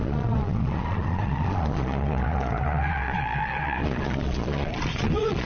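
Turbocharged flat-four engine of a 2004 Subaru Forester XT accelerating hard, as heard through a dashcam. About three and a half seconds in, a loud rushing noise of tyres skidding as the car loses control takes over.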